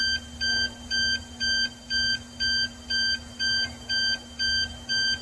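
PB-9250J-SA power backup unit's alarm beeping, short high beeps about twice a second. It signals that its DC input power has been cut and it is running on stored capacitor energy. A faint steady low hum underneath.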